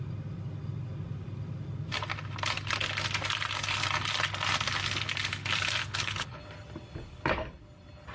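Flaked almonds sprinkled by hand over oat batter: a quick, dense crackle of light ticks lasting about four seconds, over a low steady hum. One sharp knock near the end.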